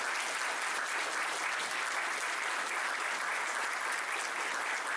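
Applause: a room of people clapping steadily.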